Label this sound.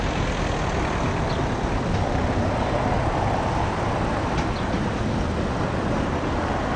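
steam whistle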